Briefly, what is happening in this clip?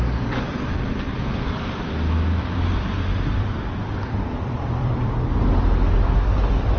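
Outdoor street ambience: an uneven low rumble with faint distant traffic.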